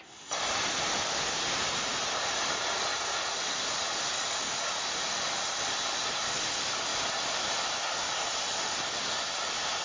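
Tenya Cut 50 air plasma cutter cutting metal. The arc and compressed air start about half a second in, rising quickly to a loud, steady hiss.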